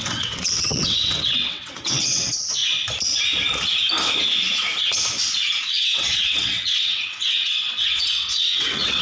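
A flock of masked lovebirds chattering and chirping nonstop in a high, shrill chorus, with low bumps and rumbles mixed in.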